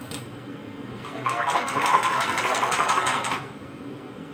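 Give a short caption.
A metal spoon stirring ice cream mix in a glass.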